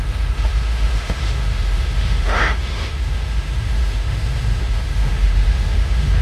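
Heavy rain pouring steadily over a deep, steady low rumble, with a brief louder rasp about two seconds in.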